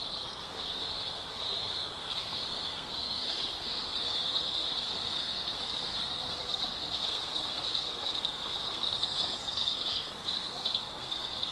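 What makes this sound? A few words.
woodland ambience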